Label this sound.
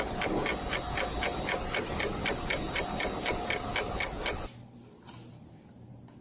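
electric fan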